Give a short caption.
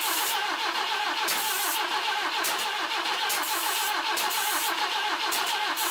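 BMW E21's M10 four-cylinder being cranked over on the starter without firing, a steady churning that runs on without catching. Short bursts of hiss from starting fluid sprayed into the intake come and go over it. The engine has good compression but will not start, and the distributor is being turned to find the ignition timing.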